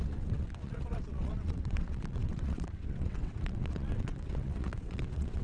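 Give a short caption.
Wind rumbling on the microphone over the chatter of a group of people talking as they walk.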